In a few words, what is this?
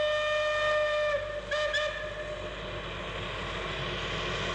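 steam locomotive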